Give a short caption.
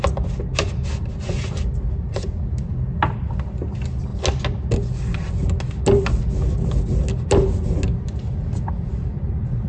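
Irregular light clicks and taps of a ball of etching hard ground being dabbed and rubbed over a heated metal etching plate, over a steady low hum.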